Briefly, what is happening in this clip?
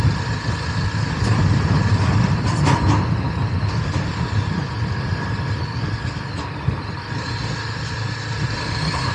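Motorcycle ridden across a steel truss bridge: the engine running under a dense, uneven rumble from the tyres on the bridge deck and wind on the microphone.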